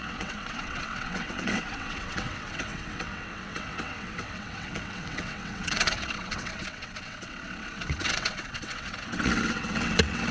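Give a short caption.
A 2014 KTM 250 SX two-stroke motocross engine running while being ridden, its pitch rising and falling with the throttle. A few short knocks and rushes of noise cut through it.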